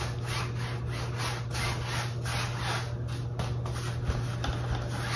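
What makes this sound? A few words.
paintbrush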